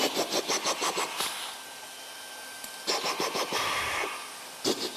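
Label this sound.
sound installation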